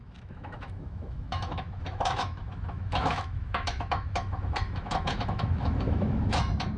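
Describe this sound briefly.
Irregular metallic clicks and clinks of a ratchet wrench and nuts as they are run onto and tightened on a trailer hitch's mounting bolts, with handling knocks against the vehicle's underbody.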